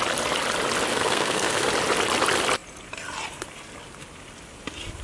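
Seer fish curry bubbling at a rolling boil in a large kadai, a steady hissing bubble that cuts off abruptly about two and a half seconds in, leaving a quiet background with a few faint clicks.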